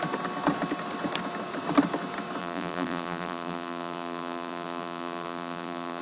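Typing on a computer keyboard: a run of quick, light key clicks for about three and a half seconds, then a single mouse click near two-thirds of the way through.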